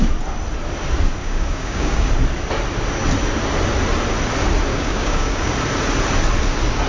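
R46 subway car running along an elevated line, heard from inside: a steady rumble of wheels on the track mixed with rushing air.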